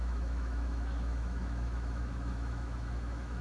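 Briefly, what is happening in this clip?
A 1993 ABB N5 electric railcar running.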